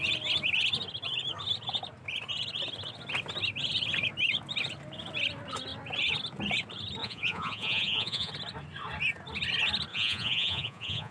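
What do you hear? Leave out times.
A brood of Muscovy ducklings peeping without pause, many short, high-pitched calls overlapping.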